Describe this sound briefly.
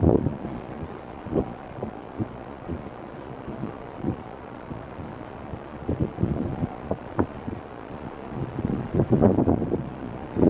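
Wind buffeting the microphone in irregular gusts.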